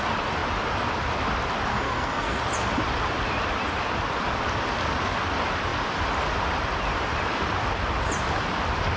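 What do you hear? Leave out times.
Steady rush of flowing river water.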